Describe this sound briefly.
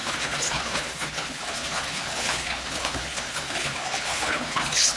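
Concrete mixer drum running, its paddles churning wet concrete with a steady gritty scraping and rattling over a low machine hum.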